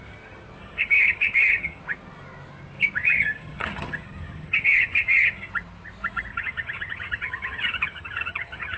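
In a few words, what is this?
bulbul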